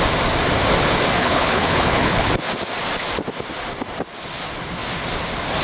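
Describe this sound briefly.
High straight-line winds and heavy driving rain.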